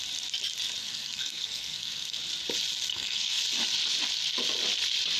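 Sliced onions and green chillies sizzling in hot oil in a metal pot. A spatula is stirring and scraping against the pot in a series of short strokes through the second half, and the sizzle grows louder about halfway through.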